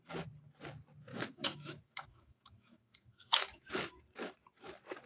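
Mouth-close chewing of seaweed-flavoured Lay's potato chips, a crisp crunch about three or four times a second. The crunching eases off briefly midway, then resumes with its loudest crunch about three and a half seconds in.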